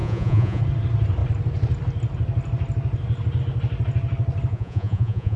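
An engine running with a low, rapidly pulsing rumble that slowly fades toward the end.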